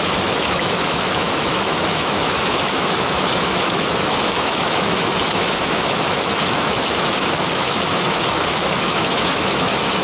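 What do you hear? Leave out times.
Gentle, steady rain falling, an even unbroken patter.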